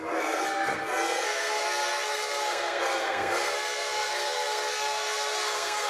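Steam locomotive whistle blowing one long blast over a hiss of steam, starting suddenly; its pitch sags briefly about two and a half seconds in, then holds steady.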